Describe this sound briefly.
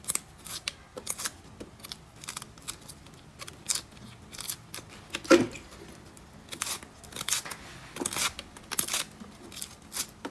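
Dry, papery garlic skins crackling and tearing as they are pried off the bulbs with a small metal tool, in quick irregular clicks and scratches.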